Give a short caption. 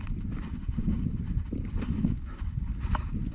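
Mountain bike riding over a rocky, stony trail: tyres knocking and crunching over loose stones and the bike rattling with each impact, over a steady low rumble.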